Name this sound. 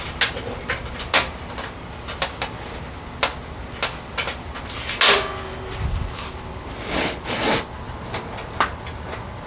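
smoker lid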